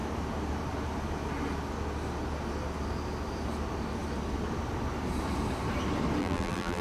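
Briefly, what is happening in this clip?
Metro-North M-8 electric multiple-unit commuter train approaching and passing at speed.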